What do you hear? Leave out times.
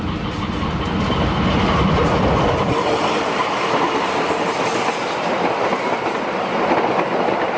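A passenger train passing at speed.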